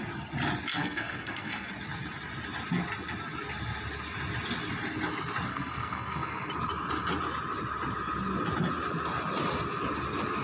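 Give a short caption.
Diesel engines of a hydraulic excavator and a tipper lorry running at a construction site.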